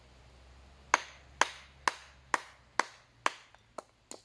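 Wooden mallet striking the back of an axe head set on a log to split it into kindling: six sharp knocks about two a second, then several lighter taps near the end.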